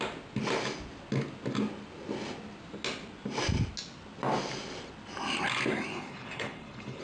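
Pliers clicking and tapping on a small plastic Lego 9V plug as its base plate is pressed down to clamp the wires: a dozen or so irregular sharp clicks, the loudest about four and a half seconds in, with light handling noise between them. The sound cuts off abruptly near the end.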